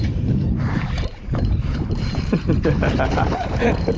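Spinning reel being wound, its handle and gears clicking, with wind noise on the microphone.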